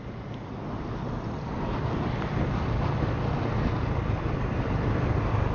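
Motorbike engine running with wind rushing over the microphone, heard from on board the moving bike; it grows louder over the first two to three seconds, then holds steady.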